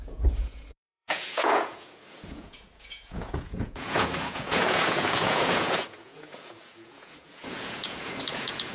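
A sequence of short household handling sounds cut together: a sharp knock about one and a half seconds in, a rustling stretch through the middle while shoelaces are tied, and near the end a run of light clicks from typing on a smartphone's touch keyboard.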